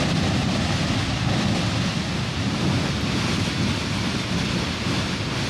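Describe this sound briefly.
Steady rushing roar of Beehive Geyser erupting, with wind buffeting the microphone in uneven gusts.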